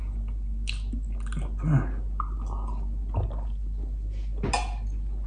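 A man chewing food and drinking from a glass of water, with soft mouth noises and a few short clicks over a steady low hum.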